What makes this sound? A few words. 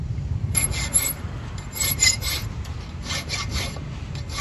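hand file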